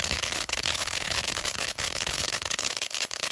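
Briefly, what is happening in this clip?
Golden Triangle firework fountain spraying sparks: a steady, loud hiss with many sharp crackles through it.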